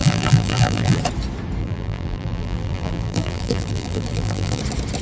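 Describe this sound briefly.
Hand whisk beating a cream cheese and milk batter in a glass bowl.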